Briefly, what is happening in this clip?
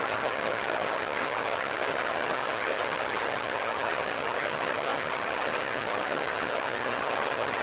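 Small woodland creek flowing over shallow riffles: a steady rush and gurgle of running water.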